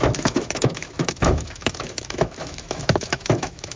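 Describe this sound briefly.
Hail pelting a car's roof and windshield, heard from inside the cabin: a dense, irregular clatter of hard hits with heavier thuds among them.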